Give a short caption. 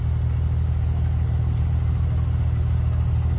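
Inboard diesel engine of an abra water taxi running steadily under way, a constant low drone heard from on board.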